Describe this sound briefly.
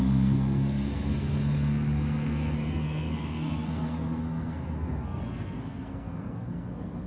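A road vehicle passing.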